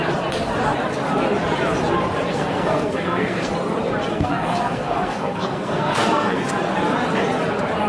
Summer party near city hall in the village of Riet.
Vaihingen an der Enz, Germany, 21 August 2011, 12:45